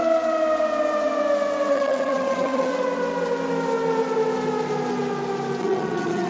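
Civil defense siren sound winding down: two pitches slide slowly and steadily downward together over the whole stretch.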